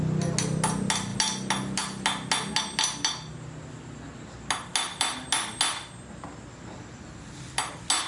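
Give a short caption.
A metal hand tool working on a bare Honda CRF engine's cylinder head during cam-timing adjustment.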